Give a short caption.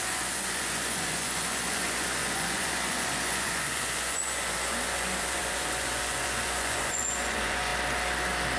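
Stainless steel vibratory bowl feeder running steadily with a low, constant hum from its vibratory drive, while a load of plastic bottle caps rattles and chatters against the steel as they travel around the bowl and up the spiral track.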